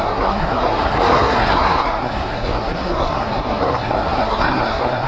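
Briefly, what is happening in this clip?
Wind rushing over the microphone of a moving Suzuki Bandit 1250 motorcycle, a steady noise that swells and eases several times.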